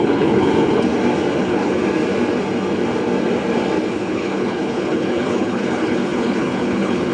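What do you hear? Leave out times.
Cross-pein hammer striking hot file steel on an anvil as the knife blank's tail is rolled into a scroll.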